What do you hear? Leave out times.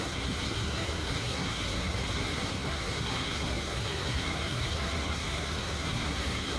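Steady outdoor rushing noise, water from the lake's jet fountain over a low rumble.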